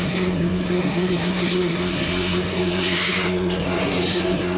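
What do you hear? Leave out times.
A plastic composting toilet being shifted and nudged into position on the floor.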